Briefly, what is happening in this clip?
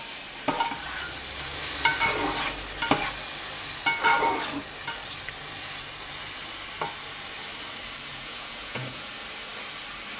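Diced tomatoes and garlic sizzling in a frying pan while a spatula stirs them.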